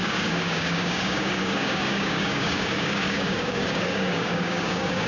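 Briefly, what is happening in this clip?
Sprint car's 410 V8 heard from the onboard camera, running hard at race speed with wind and dirt noise.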